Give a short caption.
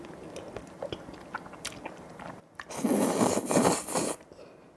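Close-miked slurping of creamy pasta noodles, with wet chewing.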